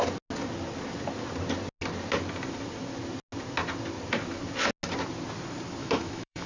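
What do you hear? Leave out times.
Light, irregular clicks and taps as a hamster drags a hard bone-shaped dog biscuit over a wooden floor and into a cardboard box, the biscuit knocking against floor and cardboard.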